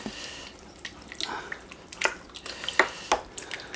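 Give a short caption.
Wooden spoon stirring liquid chili ingredients (broth, whole canned tomatoes, kidney beans, onion) in a slow-cooker crock.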